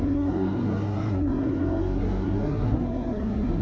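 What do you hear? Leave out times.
Lamborghini Huracán's V10 engine heard from inside the cabin under full-throttle acceleration, its pitch climbing and dropping back through several quick automatic upshifts.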